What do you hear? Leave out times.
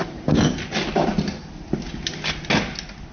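Handling noises: a quick run of clicks, knocks and light rattles.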